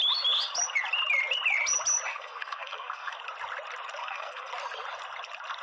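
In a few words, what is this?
thrush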